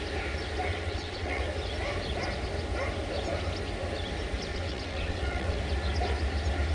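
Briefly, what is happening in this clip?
Distant diesel locomotive engine rumbling as its passenger train moves off.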